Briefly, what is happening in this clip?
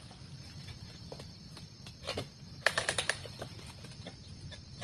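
Long-handled pole sickle cutting into the stalk of an oil palm fruit bunch: a series of separate sharp knocks and cracks.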